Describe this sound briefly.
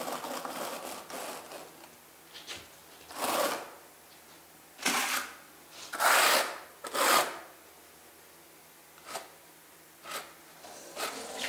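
Steel tile trowel scraping and spreading thinset mortar across a flat bench surface in quick, irregular strokes.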